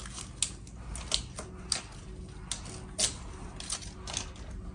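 Backing strip being peeled off double-sided carpet tape: faint, irregular crackles and ticks as the liner comes away.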